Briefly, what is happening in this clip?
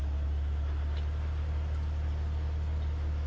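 Off-road vehicle engine running at low revs, a steady low rumble that holds an even level throughout.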